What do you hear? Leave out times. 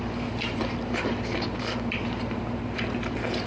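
Close-miked eating sounds: soft, wet chewing and biting of food eaten by hand, including cooked sweet potato leaves, with scattered short mouth clicks and smacks. A faint steady low hum runs underneath.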